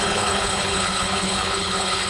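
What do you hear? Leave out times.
DJI multirotor drone's electric motors and propellers whirring steadily, heard up close from the camera on board.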